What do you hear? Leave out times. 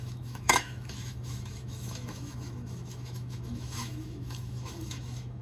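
Silicone brush rubbing and scraping around the inside of an aluminium pot as ghee is brushed on, a light continuous scratching.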